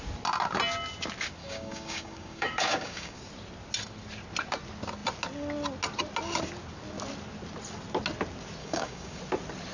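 Kitchen utensils clinking and knocking against metal pots and bowls in scattered, irregular strikes, a few of them ringing briefly; the loudest is a double knock about two and a half seconds in.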